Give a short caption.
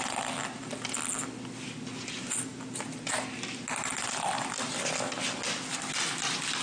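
A ping pong ball bouncing and rolling on a hardwood floor, heard as clusters of quick clicks, as a macaw plays with it. An African grey parrot talks in the background.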